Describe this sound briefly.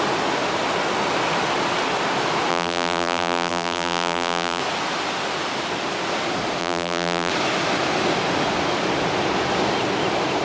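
Ocean surf breaking and washing over a rocky shoreline.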